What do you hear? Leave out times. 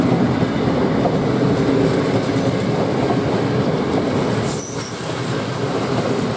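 PKP Intercity EP07 electric locomotive passing with a rake of empty coaches.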